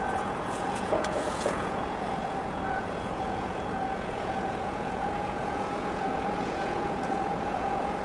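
Steady mechanical drone with a constant mid-pitched whine, and a few faint clicks between a half and one and a half seconds in.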